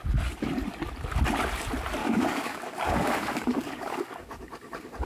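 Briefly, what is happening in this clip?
An animal panting close by, with water splashing and trickling from the hose.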